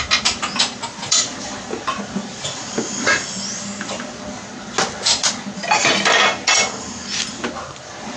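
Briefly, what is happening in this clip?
Steel parts clinking and knocking against each other and a bench screw press as a scooter pulley assembly is handled, in scattered sharp strikes.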